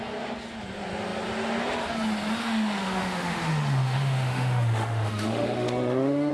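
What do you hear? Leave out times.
Rally cars' engines revving hard as the cars pass in turn on a tarmac special stage, the note dipping and climbing again through gear changes.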